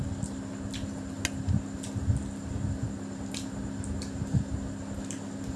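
Fingers mixing and gathering biryani rice on a plate: soft squishing, with a scattered few light clicks.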